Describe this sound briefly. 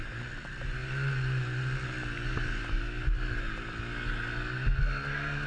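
Honda TRX90 mini quad's single-cylinder four-stroke engine being ridden hard on a dirt track, its pitch climbing and dropping again and again as the throttle is opened and eased off.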